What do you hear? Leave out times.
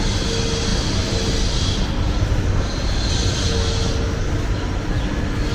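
City street background noise: a steady low rumble.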